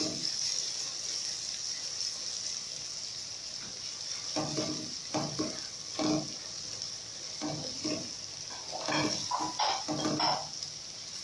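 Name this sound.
frying food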